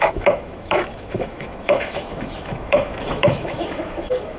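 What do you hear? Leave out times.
Kitchen knife chopping soft roasted eggplant on a wooden cutting board.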